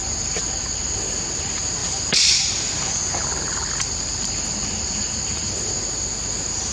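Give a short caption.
Steady high-pitched insect chorus, two shrill tones held without a break.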